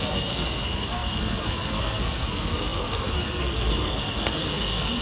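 Steady outdoor ambience of a town square: a constant hiss over a low rumble, with one faint tick about three seconds in.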